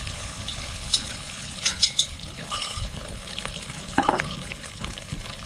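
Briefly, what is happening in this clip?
Eggs, bacon and potatoes sizzling in a cast iron Dutch oven, with a fork scraping and clicking against the pot as the mix is stirred. Several of the clicks stand out over the steady sizzle.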